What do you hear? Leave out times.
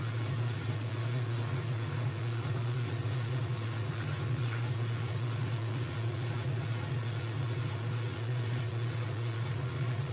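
Logan 6560 lathe running steadily with a low, even hum while the tool turns a nylon bar.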